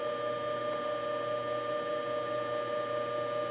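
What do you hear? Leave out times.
Steady electrical whine and hum, several fixed tones over a low noise, from a Nankai 50000 series 'Rapi:t' train standing idle at the platform.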